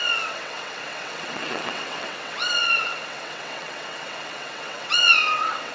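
A kitten meowing three times, short high-pitched mews about two and a half seconds apart, each sharply rising then easing off. The last one is the loudest and longest.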